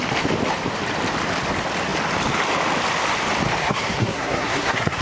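Steady wind noise buffeting the microphone over the rush of choppy water and boat wakes.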